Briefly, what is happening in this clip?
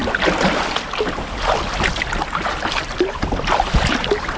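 Kayak paddle blades dipping into calm sea water and splashing with each stroke as the kayak is paddled along, the splashes coming at an uneven pace.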